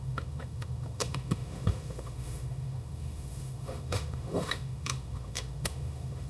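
Plastic Lego bricks clicking and tapping as they are handled and pressed onto a Lego baseplate: about eight scattered clicks, the sharpest about one and a half seconds in, over a steady low hum.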